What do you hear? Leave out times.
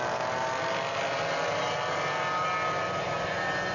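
A pack of vintage racing karts running on the track: many small kart engines whining at once, their pitches rising and falling and overlapping as the karts accelerate and lift.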